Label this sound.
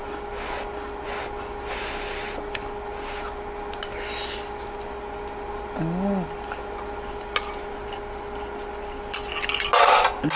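cutlery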